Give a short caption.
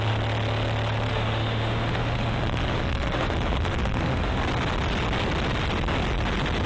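Steady low engine drone with heavy road and wind noise, heard from inside a moving vehicle; loud and overloaded.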